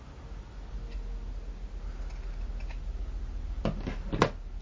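Scissors snipping through fluffy fabric, a few light clicks of the blades, then two louder sharp knocks near the end.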